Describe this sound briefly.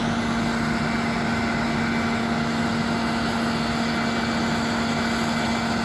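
Jet aircraft running on an airport apron: a steady drone with a constant hum and a thin whine, unchanging in level.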